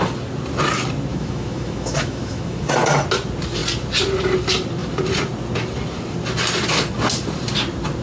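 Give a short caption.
Potted houseplants being lifted, moved and set down on a table: scattered sharp clicks and knocks of pots against the surface and a plastic crate.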